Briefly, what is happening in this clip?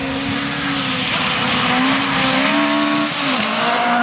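Rally car engine running at high revs, its pitch dipping and climbing back several times as the driver works the throttle and gears, with tyres squealing.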